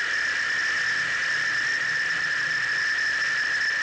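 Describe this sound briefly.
A loud, steady, high-pitched whine that holds unbroken.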